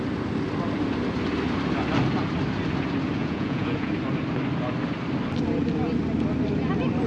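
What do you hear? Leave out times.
Town street traffic.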